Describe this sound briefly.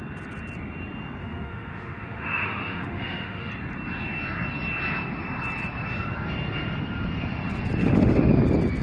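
F-35A Lightning II jets, each with a single Pratt & Whitney F135 turbofan, coming in to land: a high steady engine whine over a rushing roar.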